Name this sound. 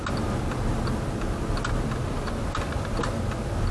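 turn signal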